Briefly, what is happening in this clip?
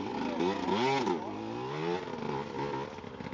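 Dirt bike engine revving up and down in repeated bursts as the bike is pushed up a steep, slippery climb.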